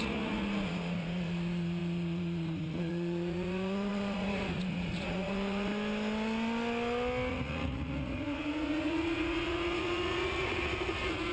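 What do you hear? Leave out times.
Kawasaki Z1000 inline-four engine at racing speed, heard from onboard with wind rushing over the bike.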